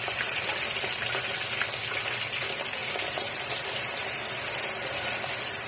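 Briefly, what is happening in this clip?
Hot oil sizzling steadily around a whole chicken deep-frying. The sizzle starts abruptly and slowly eases off.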